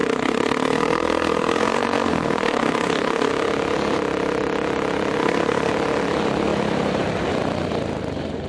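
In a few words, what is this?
motorcycle engine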